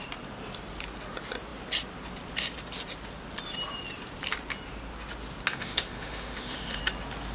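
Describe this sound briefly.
Paper rustling and crinkling in the hands, with scattered light clicks, as a small pin is pushed through layered paper cut-out puppet parts to join them.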